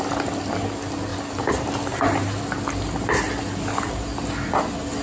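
Wooden spatula stirring a freshly added coconut paste into a simmering moong dal gravy in a metal pot, with a few short knocks of the spatula against the pot, over a faint steady hum.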